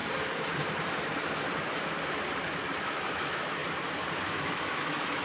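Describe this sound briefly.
Lionel O gauge model trains running on the track.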